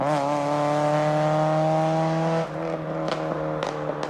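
Mazda MX-5 NC four-cylinder engine fitted with individual throttle bodies, pulling away into the distance. After a brief dip in pitch near the start, a steady engine note rises slightly under power. It drops away about two and a half seconds in, followed by scattered sharp crackles.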